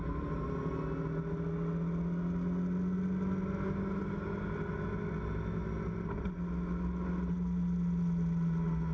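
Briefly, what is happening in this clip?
Engine of a Locost Seven-style club racing car heard from its open cockpit at racing speed, the engine note slowly climbing and falling.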